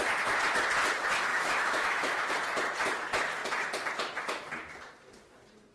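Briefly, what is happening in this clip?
Audience applauding, many hands clapping.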